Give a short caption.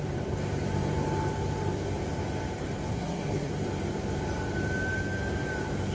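Steady low hum of idling vehicle engines, with a thin, faint high tone held through it.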